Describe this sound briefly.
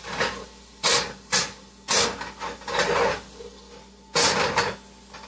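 Cookware knocks and clunks as a pot on the stovetop is handled.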